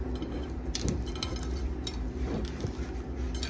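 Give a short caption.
A flour tortilla wrap being folded and rolled by hand on a ceramic plate.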